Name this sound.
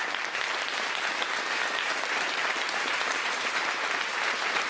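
applause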